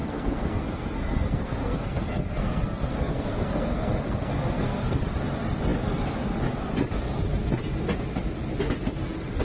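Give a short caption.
Indian Railways express passenger coach running at speed, heard from on board: a steady rumble and rattle of wheels over the track.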